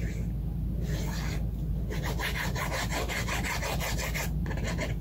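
Metal fine-tip applicator of a glue bottle scratching faintly over cardstock. From about one and a half seconds in it switches to rapid back-and-forth zigzag strokes, about six a second, for a couple of seconds.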